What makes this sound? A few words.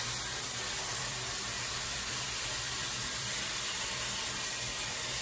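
running water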